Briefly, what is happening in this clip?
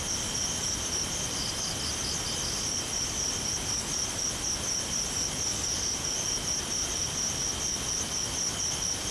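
Chorus of night insects chirping in steady, rapidly pulsing high trills.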